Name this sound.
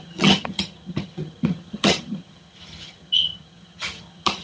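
blender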